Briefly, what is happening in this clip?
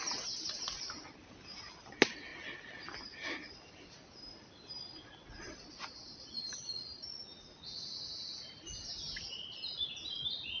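Woodland birdsong: several birds chirping and trilling in short repeated phrases.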